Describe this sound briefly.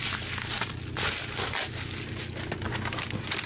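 Clear plastic bubble-wrap and air-cushion packaging crinkling and rustling in irregular crackles as it is handled and peeled off a boxed nitro model engine.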